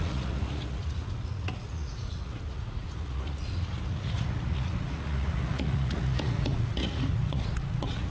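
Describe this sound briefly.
Spice paste with shallots and bay leaves being stir-fried in an aluminium wok.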